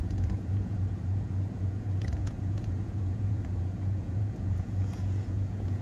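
A steady low hum over a low rumble, with a few faint clicks.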